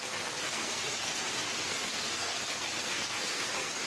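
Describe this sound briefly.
Steady rain falling on a paved courtyard.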